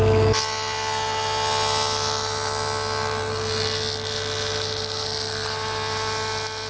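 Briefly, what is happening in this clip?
Electric jointer running steadily with a high, even motor hum while a thin strip of wood is fed over its cutter head.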